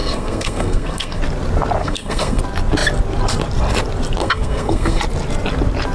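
Close-miked chewing of slippery mung-bean jelly sheets (fenpi) stir-fried with egg, with many irregular wet mouth clicks and smacks.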